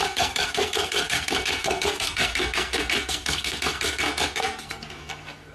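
A fork beating an egg in a clear plastic bowl: rapid, even tapping and clicking against the bowl, about eight strokes a second, stopping about four and a half seconds in.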